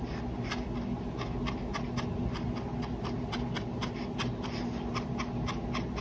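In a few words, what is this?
paintbrush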